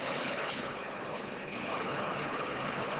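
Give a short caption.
Colchester Master 2500 lathe running under power while a half-inch UNC tap is fed into a part spinning in the chuck, a steady mechanical running noise that rises and falls in loudness a few times. Several sharp clicks come through it.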